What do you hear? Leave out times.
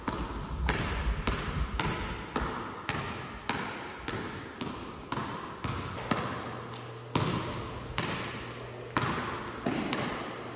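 Basketball dribbled on a hardwood gym floor.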